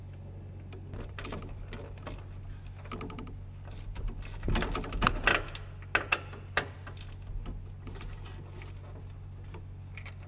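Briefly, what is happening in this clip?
Socket ratchet clicking and hand tools clinking on the nuts of a garden tractor's starter solenoid, in short irregular runs.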